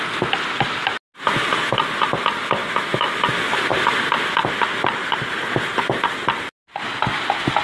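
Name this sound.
cleaver chopping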